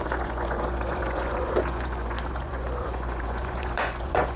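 Pan of daikon and chicken stew simmering in shoyu broth on a gas burner, a steady bubbling, while a spoon dips into it to take broth. Two light knocks about four seconds in.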